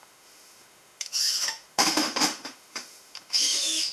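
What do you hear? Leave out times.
Servo motors of a 3D-printed robot arm whining in short, stop-start bursts as the arm lowers and reaches forward, with clicks and clatter from the moving mechanism between them.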